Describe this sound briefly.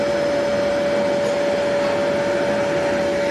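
AGARO Rapid 1000-watt wet and dry vacuum cleaner running steadily with a constant whine, sucking dust off a tiled floor through its floor nozzle.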